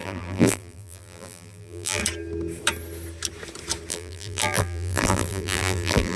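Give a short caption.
Scattered sharp clicks and knocks of hand tools and plastic parts on a car's steering column while the clock spring's retaining clip is pried loose.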